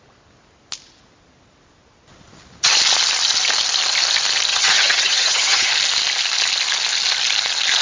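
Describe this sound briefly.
Fish pieces frying in hot oil in a pan.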